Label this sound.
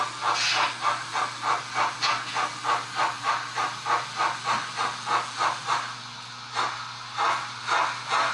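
model train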